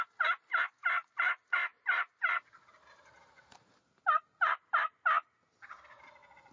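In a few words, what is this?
turkey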